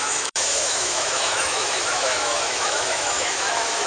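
Crowd of many people chattering at once over a steady hiss of background noise. The sound breaks off for an instant about half a second in, then picks up.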